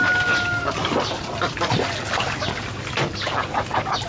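Flock of domestic ducks quacking: a run of short, scattered calls, one louder than the rest a little past the middle.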